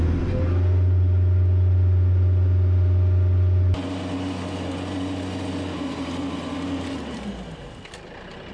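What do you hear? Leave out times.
Kioti RX7320 tractor's diesel engine working under load while pushing brush with the front loader.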